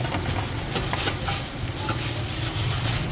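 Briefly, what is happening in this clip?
Crispy fried rice salad being tossed by a gloved hand and a metal spoon in a stainless steel bowl: scattered light clicks and crackles of the crisp rice and spoon against the bowl, over a steady low hum.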